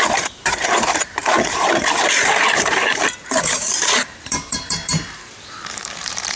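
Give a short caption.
Wire whisk scraping and clinking rapidly against a stainless steel bowl as it stirs dry flour and spice powders.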